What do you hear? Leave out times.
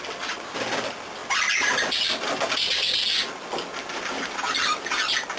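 Budgerigar pecking and scraping its beak at a gritty floor, heard as bursts of rapid scratchy clicks.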